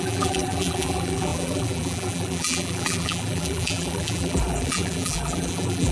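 Popcorn kernels starting to pop in hot oil in a covered pot: scattered sharp pops at irregular intervals, the loudest about two and a half seconds in.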